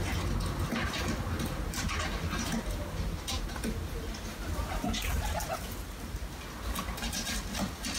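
A pigeon moving about: faint, irregular taps and scratches.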